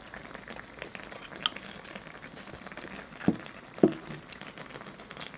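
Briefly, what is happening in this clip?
Eating sounds: a metal spoon and chopsticks clicking and scraping against a pot of braised fish stew, with chewing and sipping, as short scattered clicks over a faint steady hiss.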